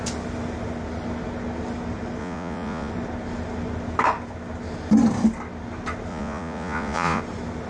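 A plastic five-gallon bucket knocking and clunking as wet concrete is poured from it onto a concrete floor. There are three short knocks, about four, five and seven seconds in, and the middle one is loudest. A steady low hum runs underneath.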